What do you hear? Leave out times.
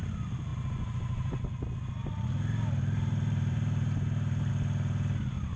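Cruiser motorcycle engine running at low speed.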